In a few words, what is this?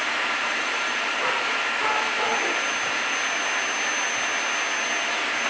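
ambient noise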